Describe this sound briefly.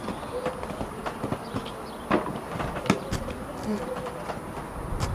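A show-jumping horse's hoofbeats on sand footing as it canters: irregular dull thuds and knocks, a few of them sharper and louder.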